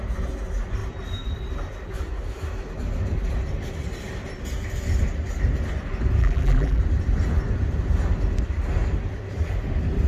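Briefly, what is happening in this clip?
Freight cars of a CN train rolling slowly past in reverse.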